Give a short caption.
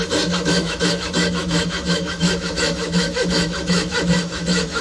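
Hacksaw cutting through an old wooden axe handle where it meets the axe head, in quick, even back-and-forth strokes.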